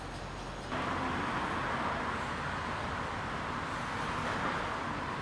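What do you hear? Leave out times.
Steady outdoor street ambience with a rush of distant road traffic.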